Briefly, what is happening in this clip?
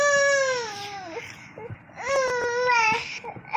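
A baby crying.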